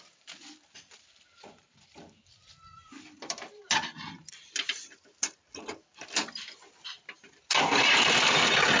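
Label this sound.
tractor engine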